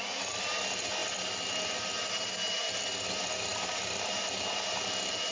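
Electric hand mixer whipping egg whites, its motor running at one steady speed with a high whine.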